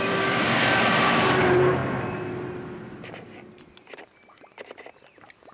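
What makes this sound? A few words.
car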